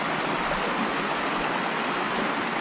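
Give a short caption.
River water running steadily over rocks: an even rushing sound with no change.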